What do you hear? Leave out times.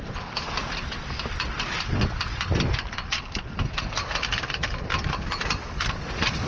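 Wind rumbling across the microphone of a small sailboat under sail, with water splashing and slapping irregularly against the hull.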